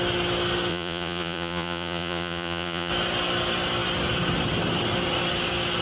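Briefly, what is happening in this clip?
A machine runs with a steady hum that shifts briefly now and then.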